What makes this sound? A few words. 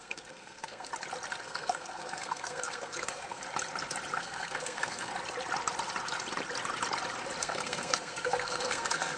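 stream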